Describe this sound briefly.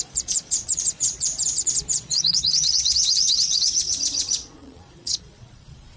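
A small songbird calling in bouts of rapid, high, sharp chips.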